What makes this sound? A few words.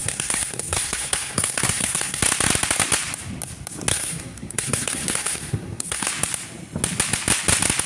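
firework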